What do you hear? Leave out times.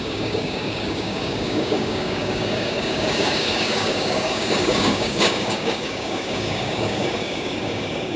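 Streetcar running along its rails, a steady rumble of wheels on track mixed with road noise.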